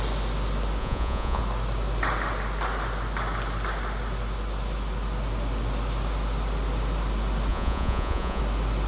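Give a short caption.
Table tennis ball clicking off rackets and the table in short bursts of rally play, over a steady low hum.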